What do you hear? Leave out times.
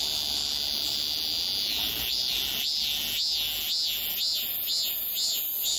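Cicada singing close by.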